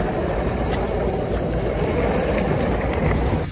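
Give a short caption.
RC crawler's brushed 540-size 35-turn electric motor and gearbox whining steadily as the truck drives through grass and mud.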